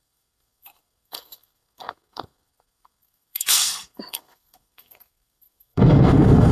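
A loud thunderclap with heavy rain breaks in suddenly about five and a half seconds in: a deep rumble under a hiss of rain. Before it there are only faint clicks and rustles, with one sharp crackle about three and a half seconds in.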